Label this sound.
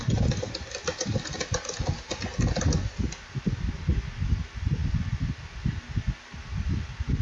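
computer keyboard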